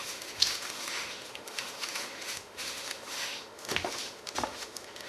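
Metallic foil confetti crinkling and crackling as a hand presses a lump of slime into it and lifts it back up, with a few sharper clicks about half a second in and near the end.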